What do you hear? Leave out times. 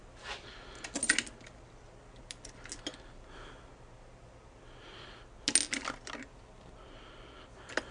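Metal hand tools clinking, sockets and a ratchet handled and set down, in a few separate short bursts.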